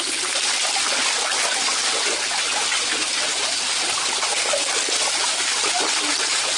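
Flowing stream water running steadily, an even unbroken noise of moving water.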